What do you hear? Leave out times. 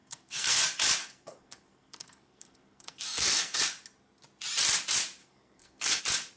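Small cordless power screwdriver driving the bolts of a two-stroke engine's intake manifold.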